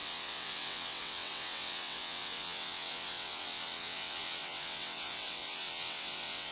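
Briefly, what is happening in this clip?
Steady rushing of a waterfall: several thin cascades of water pouring down a rock face and splashing over rocks.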